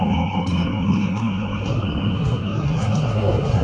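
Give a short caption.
Electric commuter train accelerating out of a station, heard from inside the carriage. The traction motors' whine rises steadily in pitch over a rumble that grows louder.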